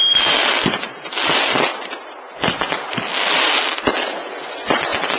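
Aerial fireworks going off. A high whistle falling in pitch dies away in the first second, then comes a run of sharp bangs and three bursts of dense crackling; the crackle is loudest a little past the middle.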